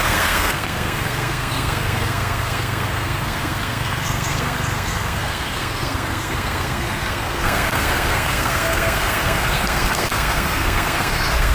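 Steady outdoor background noise with a faint low hum and a few faint high chirps or ticks; the noise drops about a second in and rises again near the end.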